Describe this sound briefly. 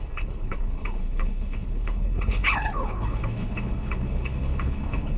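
Steady low engine and road rumble inside a moving motorhome cab.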